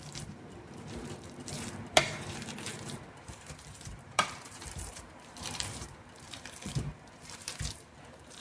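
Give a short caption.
Wire potato masher mashing cooked squash in a stainless steel pot: faint soft squishing, with a few sharp metallic clicks where the masher strikes the pot.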